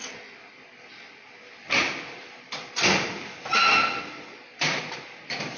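Sharp clunks and knocks at a high-frequency (RF) plastic welding machine as its press and the workpiece are worked: about seven, each dying away quickly, starting about one and a half seconds in, the loudest about one and a half and three and a half seconds in.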